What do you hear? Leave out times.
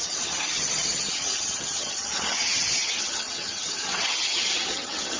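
Loud, steady high-pitched hiss that starts abruptly.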